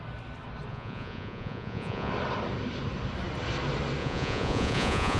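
Jet engines of a three-engined DC-10 air tanker as it lands, a steady jet noise that grows louder and is loudest about four and a half seconds in.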